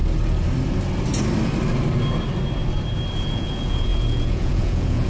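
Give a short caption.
MWM 4.12 TCE four-cylinder turbodiesel of a Volkswagen 15-190 EOD city bus running under way.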